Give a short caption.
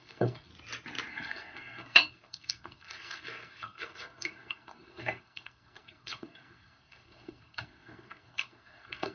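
Chopsticks clicking and tapping against ceramic bowls and plates in scattered sharp clicks, with softer sounds of fried chicken being chewed between them.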